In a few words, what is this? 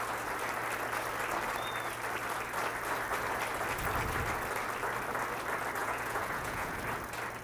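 crowd applause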